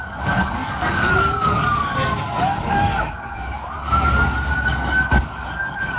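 Several emergency-vehicle sirens wailing, overlapping as their pitch slowly rises and falls, over the sound of passing vehicle engines.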